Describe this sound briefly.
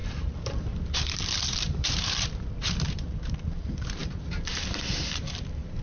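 Baking paper crinkling and rustling in irregular bursts as it is handled and folded.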